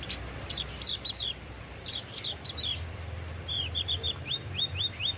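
Javan grey-throated white-eye (opior jawa) singing: three quick phrases of short, high chirping notes, the last ending in four rising upslurred whistles.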